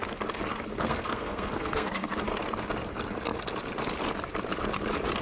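Continuous riding noise of an electric mountain bike on a rough mountain trail: tyres rumbling over stones with small rattles and clicks.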